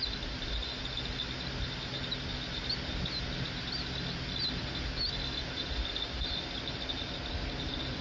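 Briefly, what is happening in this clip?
Insects, crickets by the sound of it, chirping steadily with short high chirps scattered throughout, over a low steady rumble.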